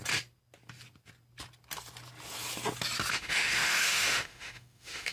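Trays of colored pencils being lifted out of their tin and set down: a few light clicks and knocks, then a scraping, rustling slide from about two and a half to four and a half seconds in.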